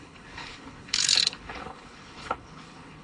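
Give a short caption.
Metal tools being handled on a serpentine belt tensioner: a 3/8-inch drive tool with an extension is fitted and levered.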